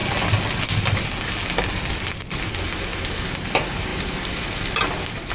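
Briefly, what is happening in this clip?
Sliced onion, garlic, green chillies and dried red chillies sizzling in hot mustard oil in a kadhai. A spatula scrapes and taps against the pan now and then.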